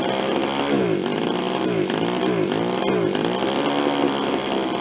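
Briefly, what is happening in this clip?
Small two-stroke chainsaw engine running on a cheap clone carburetor.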